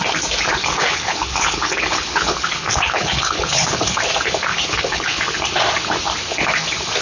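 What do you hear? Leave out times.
Rice-flour ney pathiri deep-frying in hot oil in a steel pan: a faint, continuous sizzle dotted with irregular crackles and pops.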